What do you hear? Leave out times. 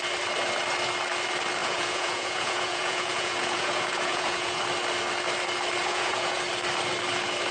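Lottery ball-drawing machine running: a steady hum from its blower mixing the balls, with faint clicks of the balls knocking about in the drum.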